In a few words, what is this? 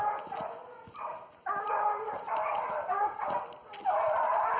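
dog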